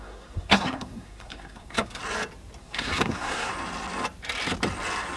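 A phone-box payphone being worked to dial again. A couple of short knocks from the handset and cradle come about a half and one and a half seconds in. From about two and a half seconds in there is a steady mechanical whirring from the phone.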